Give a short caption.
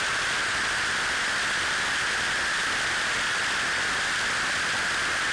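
Loud, steady rushing hiss of wind and road noise on a camera mounted on a motorcycle at highway speed. It is even and unbroken, with no engine note standing out.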